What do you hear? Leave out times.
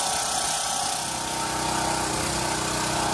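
Gas-engine pressure washer running steadily, its small engine running under the hiss of the spray jet washing down canvas tent canopies.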